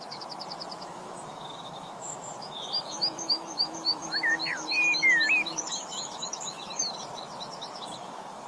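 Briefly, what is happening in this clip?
Several birds singing and calling at once: rapid trills, quick downward chirps and short sweeping phrases overlap throughout, over a steady background hiss.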